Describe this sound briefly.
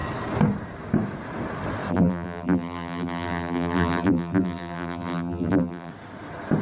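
Aerial fireworks bursting.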